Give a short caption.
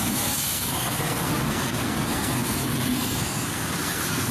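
Steam-hauled passenger train running past close by: the rumble of the locomotive and carriages on the rails grows louder as it nears.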